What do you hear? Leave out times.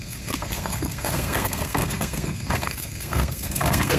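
Firewood being handled and stacked.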